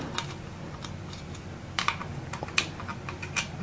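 A few faint, sharp clicks and taps as antennas are screwed onto a wireless video transmitter, the clearest about halfway through.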